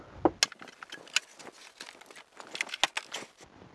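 Plastic air box being pulled off the top of a VW Polo 1.2 engine: a run of irregular sharp clicks, knocks and rattles of hard plastic as it comes free of its mounts.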